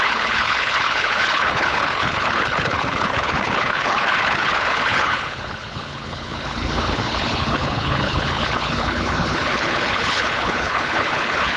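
Motorboat underway at speed: a steady engine drone under the rush of wind and water past the hull, easing briefly about five and a half seconds in.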